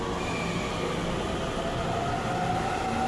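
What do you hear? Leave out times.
JR East commuter electric train pulling out of a station.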